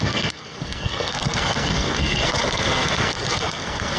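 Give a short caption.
Shallow sea water splashing and sloshing around the legs of someone wading, under wind buffeting the microphone.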